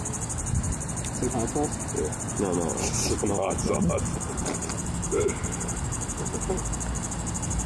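Steady, high-pitched insect chorus with a fast pulsing trill. A few quiet voice sounds come and go, the loudest about two and a half to three and a half seconds in.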